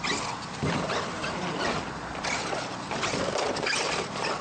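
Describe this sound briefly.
Traxxas E-Revo 2.0 RC monster truck driving over skatepark ramps: its electric motor whines up and down as it is throttled, with repeated knocks and bangs as the truck lands and strikes the ramps.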